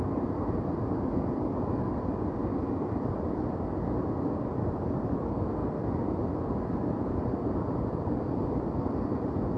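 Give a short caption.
Night-time downtown city ambience: a steady, low rumble of distant traffic with no distinct events standing out.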